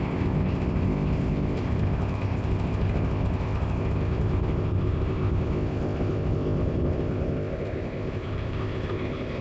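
Large diesel bus engine idling steadily, a low even drone close by.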